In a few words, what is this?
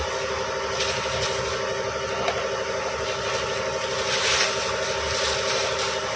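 plastic wrap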